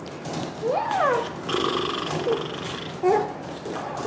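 Playful cooing between a mother and her young baby: one rising-and-falling coo about a second in, a buzzy trill in the middle, and a short rising coo near the end.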